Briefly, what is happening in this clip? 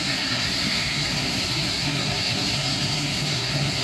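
Steady noise of noodles stir-frying in a pan over a low, even hum.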